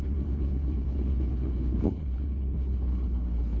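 Kawasaki Z1000 R inline-four motorcycle cruising at a steady speed, its engine note mixed with a deep wind rumble on the microphone. A single sharp click sounds about two seconds in.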